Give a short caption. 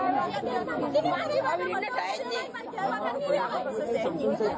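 Several women talking at once, their voices overlapping in steady chatter.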